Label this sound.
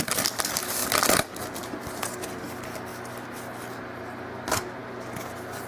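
card wrapper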